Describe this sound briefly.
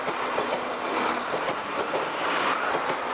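Irish Rail 29000 Class diesel multiple unit approaching and passing close by. The sound builds up.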